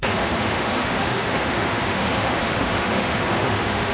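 Steady, even hiss of background noise with no distinct event, and a faint click just after it begins.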